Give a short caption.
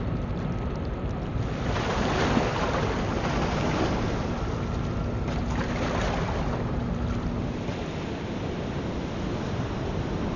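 Ocean surf: waves breaking and washing with wind noise, surging louder several times.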